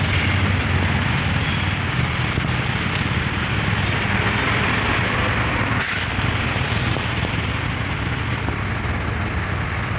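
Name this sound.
machine hum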